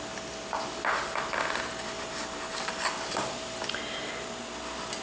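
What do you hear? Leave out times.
Kitchen knife cutting a baked brownie in an aluminium baking pan: scattered light taps and scrapes of the blade against the pan.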